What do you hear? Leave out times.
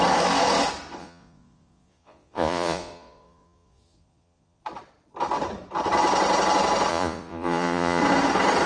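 Reciprocating saw cutting through the steel pillar bracket of a car's dash crash bar.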